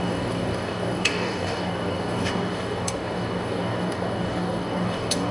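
A handful of light metallic clicks and clinks as the steel parts of old Eagle Claw pliers are handled, two of them with a short ring. A steady low hum runs underneath.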